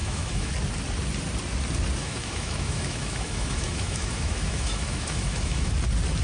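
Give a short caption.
Steady rain falling during a thunderstorm.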